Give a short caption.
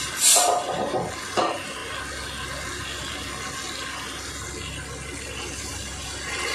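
Mutton cooking stock poured into a hot pot of mutton masala, splashing over a steady sizzling hiss, with two louder splashes.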